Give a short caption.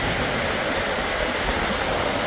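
Fast floodwater rushing over a road, a loud steady rush of water.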